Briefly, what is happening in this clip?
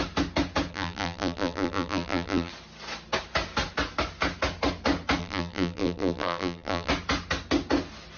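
Kitchen knife chopping toasted bread slices inside a plastic bag on a wooden cutting board to make breadcrumbs.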